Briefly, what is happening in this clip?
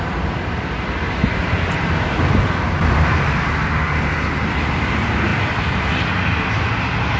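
Steady road traffic noise from a multi-lane road below.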